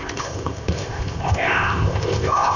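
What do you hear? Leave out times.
Players' hands striking a light air volleyball during a rally: three sharp slaps.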